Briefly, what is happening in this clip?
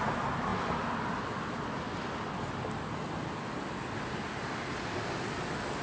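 Road traffic noise.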